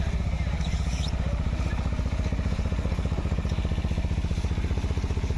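ATV (quad bike) engine running steadily close by, an even rapid pulsing with no revving.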